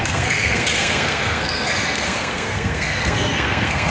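Badminton doubles rally: rackets striking the shuttlecock and shoes squeaking in short high chirps on the court, over a steady background noise that echoes in a large hall.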